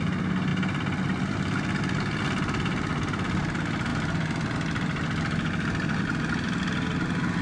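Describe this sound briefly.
Single-cylinder diesel engine of a two-wheel walking tractor running steadily while it pulls a trailer loaded with rice sacks.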